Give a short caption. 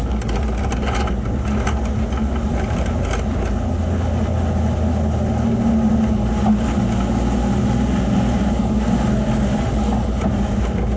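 Vehicle engine running steadily while driving over a sandy dirt track, with occasional brief knocks from the bumpy ground.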